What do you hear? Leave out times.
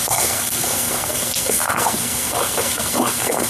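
A person biting and chewing a chocolate-coated marshmallow cookie: a steady run of mouth clicks and smacks with crunchy bites.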